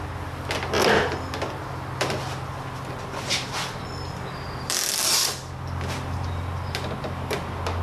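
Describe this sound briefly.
Handling noises as a carbon-fibre Gurney flap is fitted and pressed onto a car's rear wing: scattered knocks and taps.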